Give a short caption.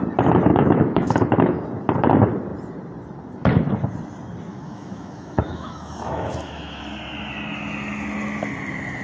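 Aerial fireworks bursting.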